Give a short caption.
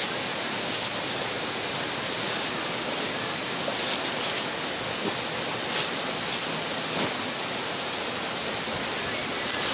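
A steady rushing noise throughout, with scattered short crackles as woven plastic sacks are unrolled and handled.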